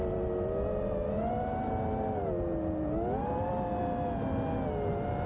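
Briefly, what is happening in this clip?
Brushless motors and propellers of a 5-inch FPV quadcopter whining, heard from on board.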